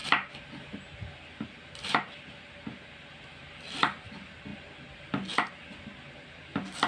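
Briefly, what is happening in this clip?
Kitchen knife slicing peeled taro stalks into small pieces on a wooden chopping board.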